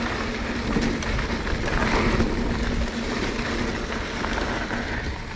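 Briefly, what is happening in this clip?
Mountain bike riding downhill over rough trail: steady tyre and bike noise that swells and eases with the terrain, wind on the microphone, and a faint steady hum underneath.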